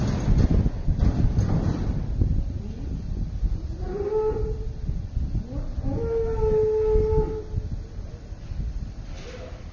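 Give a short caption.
Young cattle mooing several times.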